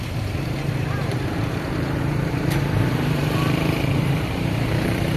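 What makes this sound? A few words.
street traffic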